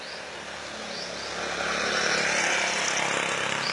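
A motor vehicle passing by: engine hum and road noise swell from about a second in, are loudest through the middle, and fade near the end.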